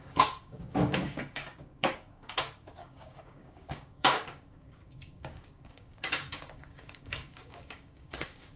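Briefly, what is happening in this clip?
Irregular clicks, taps and light knocks of a metal Upper Deck The Cup card tin being handled and opened, the lid coming off and the boxed cards taken out, with a sharper knock now and then.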